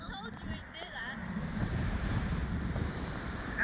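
Wind buffeting the microphone of a camera mounted on a swinging reverse-bungee ride seat, a steady low rumble. The riders laugh over it in the first second or so and again near the end.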